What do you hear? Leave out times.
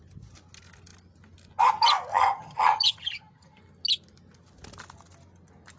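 Pet budgerigars chirping in short high twitters.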